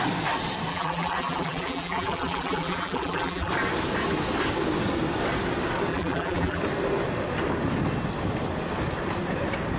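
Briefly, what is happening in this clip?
Steam locomotive working a passenger train, its exhaust beating rhythmically as it approaches.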